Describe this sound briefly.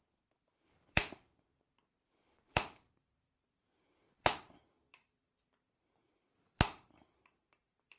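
Hand hammer striking a handled top fuller set on a hot steel bar on the anvil.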